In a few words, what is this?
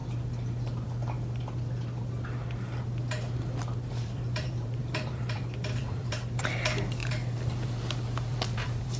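tool tapping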